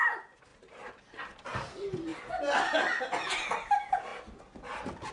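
A child's high squeal at the start, then young children laughing and chattering, with scattered light knocks and taps.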